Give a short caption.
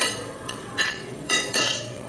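Metal spoon and fork clinking and scraping against a ceramic plate, about a dozen irregular sharp clinks, as the last of the food is scooped up from a nearly empty plate.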